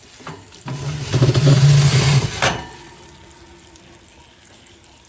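Oven rack sliding out on its metal rails, a scraping rumble for about two seconds that stops with a sharp metal clack.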